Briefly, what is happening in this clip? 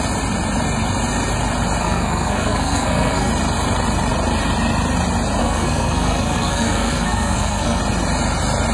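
Eurocopter EC135 air-ambulance helicopter running on the ground with its rotor turning.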